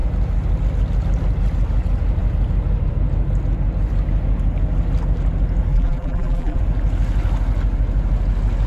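Low, steady throb of a large fish-carrier ship's diesel engine as it passes, with water washing against the shore rocks.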